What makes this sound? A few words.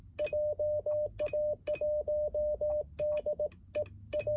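Morse code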